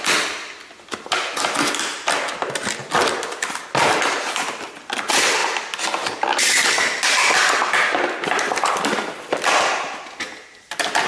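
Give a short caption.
Stiff plastic blister packaging being pried and pulled open by hand: irregular crackling of plastic and cardboard, with knocks as it is handled.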